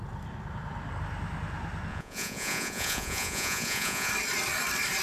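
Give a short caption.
A low rumble.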